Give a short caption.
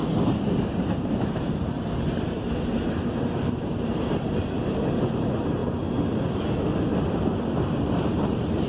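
Freight cars of a CSX mixed freight train rolling past: a steady low rumble of steel wheels on the rails that holds at the same level throughout.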